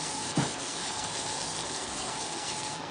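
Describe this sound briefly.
A wad of tissue rubbing and dabbing alcohol ink across a sheet of paper: a soft, continuous rubbing.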